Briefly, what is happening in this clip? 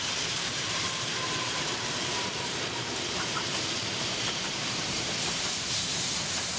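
KiwiRail diesel freight train passing close by.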